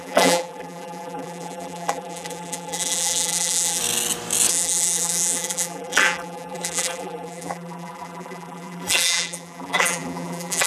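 A hand glass cutter scoring a sheet of glass, a high scratchy hiss of a few seconds, followed by several sharp cracks and snaps as the glass is broken along the score with glass-breaking pliers, the loudest snap near the end. A single sharp click about half a second in.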